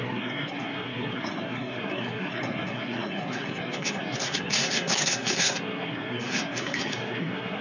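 Knife and fork cutting cooked pork tenderloin on a foil-lined plate: scattered light clicks and scrapes of metal utensils, with a cluster of them about four and a half to five and a half seconds in, over a steady background hum.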